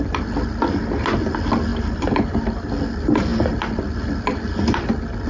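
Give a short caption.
Vintage Casdon toy washing machine washing: its small drum turns, and clothes and water slosh inside with irregular light clicks and splashes over a low hum.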